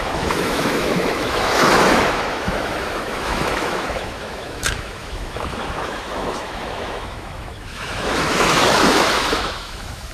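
Ocean surf breaking on a sandy beach: two waves surge and wash in, one about one and a half seconds in and another near the end, over a steady rush of water and wind on the microphone. A single brief sharp click falls about four and a half seconds in.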